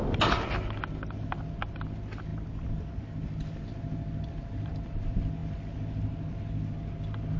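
Wind buffeting the microphone, easing off about half a second in, leaving a steady low hum with scattered light ticks.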